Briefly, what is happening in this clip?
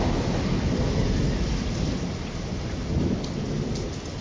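Steady rain falling, with thunder rumbling.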